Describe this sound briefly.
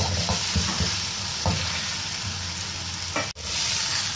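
Pounded chilli, shallot and dried-anchovy sambal sizzling in hot oil in a wok, with a steady high hiss.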